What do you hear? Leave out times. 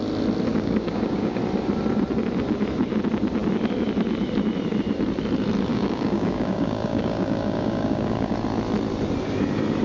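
Two sport motorcycles with open aftermarket full exhausts running together at road speed. The engine note rises and falls with the throttle, and there is steady wind noise.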